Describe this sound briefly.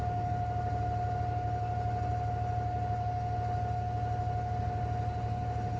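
An abra water taxi's diesel engine running steadily under way.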